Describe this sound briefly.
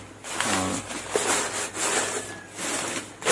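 Crumpled newspaper packing rustling and crinkling as it is rummaged and pulled out of a cardboard box.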